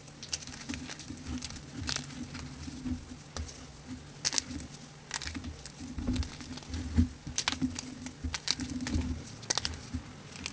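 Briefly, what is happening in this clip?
Fingers crumbling and crushing pressed powder blocks into a tub of loose powder: a run of small crunches and crackles.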